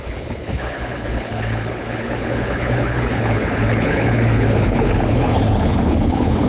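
Low, steady engine rumble of a motor vehicle, growing louder through the middle of the stretch and easing slightly near the end.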